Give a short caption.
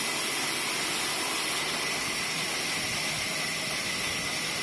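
Horizontal band sawmill running with its blade sawing through a log on the carriage: a loud, steady high-pitched whine over a hiss.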